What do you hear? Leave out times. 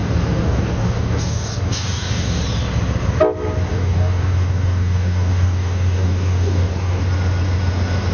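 Amtrak GE P42DC diesel locomotive running with a steady low drone.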